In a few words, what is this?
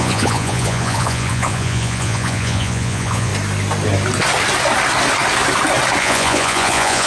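pond water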